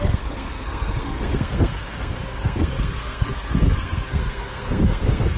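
Cloth rustling and irregular bumps of handling close to the microphone as fabric is unfolded and moved, with low voices in the background.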